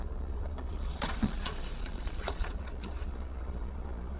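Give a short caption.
Vehicle driving down a rough, rutted dirt track: a steady low rumble.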